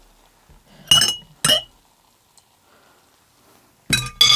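Glass clinking: two sharp clicks a little after a second in, then a quick run of ringing clinks near the end as a small glass jar is picked up and handled.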